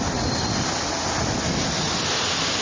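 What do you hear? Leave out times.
Engine drone and a grain auger running while loading peas into a B-train grain trailer.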